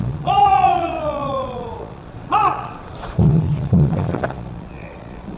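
A drill command shouted as one long falling call and a short one, then two loud thuds about half a second apart: the parading ranks stamping their boots together as they turn right to fall out.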